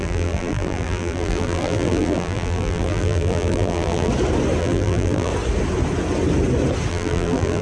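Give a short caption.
Small Mediterranean waves breaking and washing up a sandy beach in a steady rush of surf, with faint voices of people in the background.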